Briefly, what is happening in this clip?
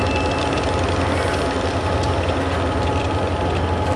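Freight train of covered grain hopper cars rolling slowly past behind EMD diesel locomotives, with a steady low engine hum.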